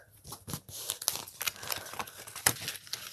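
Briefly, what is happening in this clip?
Paper cover artwork of a DVD case crinkling and rustling in irregular crackles as it is handled and pulled about.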